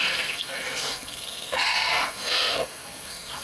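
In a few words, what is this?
breathing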